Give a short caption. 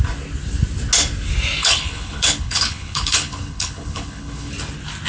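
Ratchet wrench clicking and metal tools clinking in short, irregular runs as bolts are worked on the top of an old AMC 4.2-litre engine.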